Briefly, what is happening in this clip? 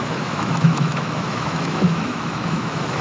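Steady room tone with a faint low hum and a few faint ticks.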